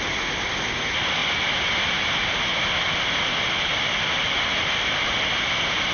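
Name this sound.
rapids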